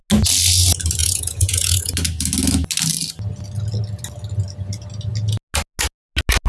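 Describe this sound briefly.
Small magnetic balls clicking and clacking as hands snap and press them together.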